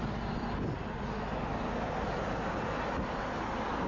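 Steady road noise of a moving car heard from inside the cabin: an even rumble of tyres and wind.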